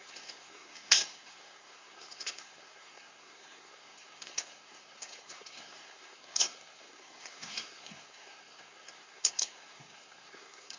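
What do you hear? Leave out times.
Small fire of dry twigs and leaves crackling.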